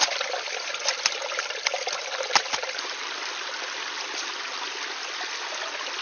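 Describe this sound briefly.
Small forest brook babbling and trickling steadily.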